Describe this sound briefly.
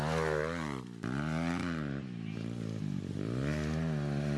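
Kawasaki pit bike's engine revving up and down again and again as it is ridden around a dirt track, with short lifts off the throttle, its rear wheel running on a bare rim.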